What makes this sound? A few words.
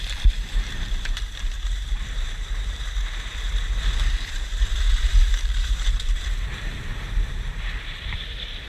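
skis on snow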